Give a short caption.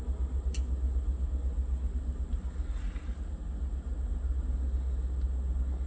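Freight train of covered hopper cars rolling past with a steady low rumble. The last of the train's horn dies away in the first moment, and there are a couple of faint clicks.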